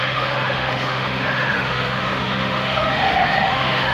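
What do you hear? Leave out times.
Two Massey Ferguson diesel tractors, an MF 260 and an MF 240, working hard in tandem to pull a heavily loaded trolley. The engines give a steady low drone under load.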